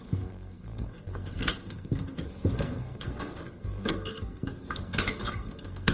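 Coiled-wire heater element clinking and rattling against its sheet-metal frame and hooks as it is worked around them by hand: scattered light metallic clicks, with a quick run of sharper ones near the end.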